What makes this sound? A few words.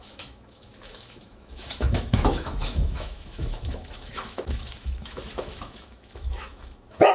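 dog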